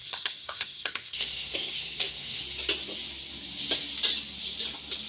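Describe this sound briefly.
Sliced shallots and garlic sizzling in hot oil in an aluminium wok, with a metal spatula scraping and clinking against the pan as they are stirred.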